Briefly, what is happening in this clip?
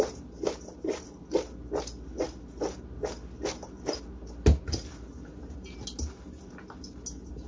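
Sliced vegetables (zucchini, carrot, onion and mushroom strips) tossed in a large metal mixing bowl to coat them with oil and seasoning.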